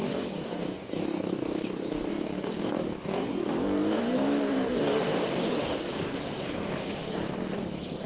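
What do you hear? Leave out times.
Dirt bike engine revving up and down on the move.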